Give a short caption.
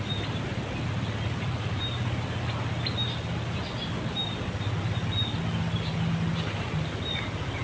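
Birds chirping, short high calls again and again.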